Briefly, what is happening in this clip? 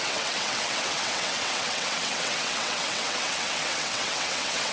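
Whitewater rapids rushing loudly and steadily, an unbroken rush of churning water, with faint voices heard briefly a couple of times.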